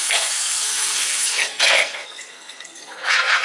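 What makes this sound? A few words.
tap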